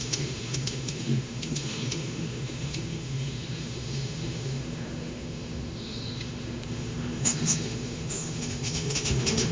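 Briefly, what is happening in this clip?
Hummingbirds calling at feeders.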